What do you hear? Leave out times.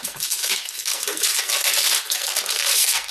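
Trading card pack wrappers crinkling and tearing as packs are ripped open by hand.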